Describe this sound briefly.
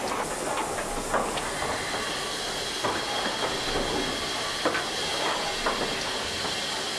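Two 1885 Gimson steam beam engines running together: a steady steam hiss over a constant light clatter of valve gear.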